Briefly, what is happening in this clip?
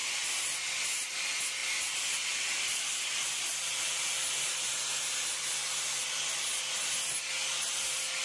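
Angle grinder grinding the leftover plasma-cut dross and rust that an acetic-acid soak did not remove off a thin steel sheet part. It gives a loud, steady grinding hiss over the motor's even whine.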